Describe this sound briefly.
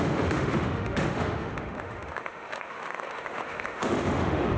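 Black-powder arquebuses firing blank charges.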